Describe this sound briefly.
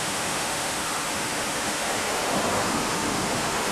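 Steady, even rush of splashing water from park fountains.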